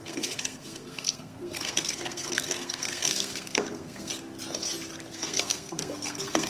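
Wooden spoon stirring a dark soy-based marinade in a stainless steel bowl, with repeated light knocks and scrapes of the spoon against the metal and wet stirring of the thick sauce.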